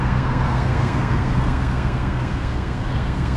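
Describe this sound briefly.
City street traffic.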